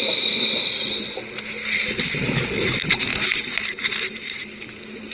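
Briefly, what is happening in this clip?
Scuba diver breathing through a regulator underwater.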